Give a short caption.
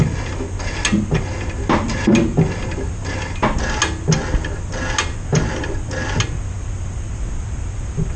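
Throttle pedal and carburettor linkage on an Austin Healey 100/4 clicking and clacking as the pedal is pressed and let go, the new return spring snapping it back; the engine is not running.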